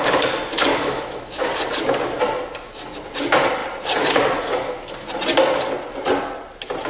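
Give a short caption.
Small hand plane shaving the edge of a thin wooden strip in a steady run of short rasping strokes, truing the rough-cut edge for a close fit.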